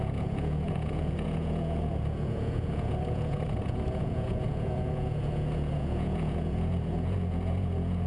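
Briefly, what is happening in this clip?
Arctic Cat Wildcat 1000X side-by-side's V-twin engine running under load from onboard, its revs rising and falling as it accelerates and eases off along a gravel trail, with two brief dips in engine sound.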